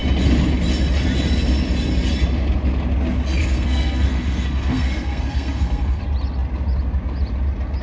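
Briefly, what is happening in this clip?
Diesel-hauled train running along the track with a steady low rumble, rail noise and on-and-off high-pitched wheel squeal.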